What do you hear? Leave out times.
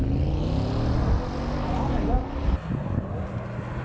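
Porsche Cayenne engine under hard full-throttle acceleration on a top-speed run, its note climbing in pitch through each gear with short breaks at the upshifts.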